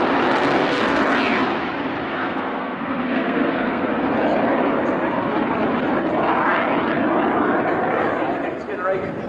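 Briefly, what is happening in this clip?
Saab JAS 39C Gripen's single Volvo RM12 turbofan at high power through display manoeuvres: loud, continuous jet noise with a sweeping, phasing quality as the jet's distance changes.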